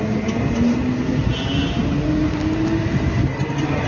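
Steady road and traffic noise from inside an open battery-powered e-rickshaw riding along a street, with a faint, gently rising hum through the middle.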